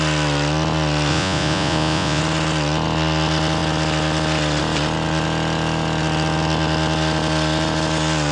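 Gas-powered stick edger running at high throttle, its blade cutting into the soil along a sidewalk edge. The engine pitch dips briefly under load several times as the blade bites into the dirt.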